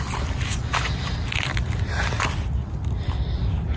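Shoe crunching and scraping on dry leaves, dead grass and loose dirt while stepping on a small dirt mound, in a few scattered crackles, the sharpest about one and a half seconds in. A low steady rumble lies underneath.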